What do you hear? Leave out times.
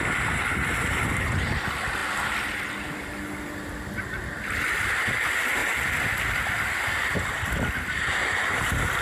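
Surf breaking and washing up a sandy beach, a continuous rushing that swells and fades, with wind on the microphone. The level jumps abruptly a few times.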